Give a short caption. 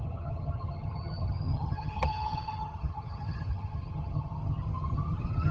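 Jet engines of a Jet2holidays Boeing 737 on the runway.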